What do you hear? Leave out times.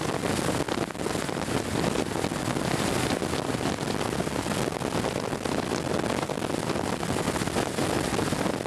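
Wind buffeting the microphone on the deck of a moving lake ferry, over the boat's engine running steadily.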